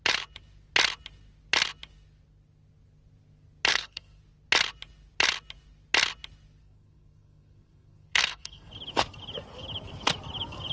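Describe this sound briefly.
Camera shutter clicks, each a quick double snap: two runs of four evenly spaced clicks.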